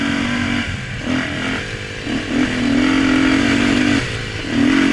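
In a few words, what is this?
dirt bike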